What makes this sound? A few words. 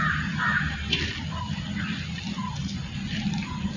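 crow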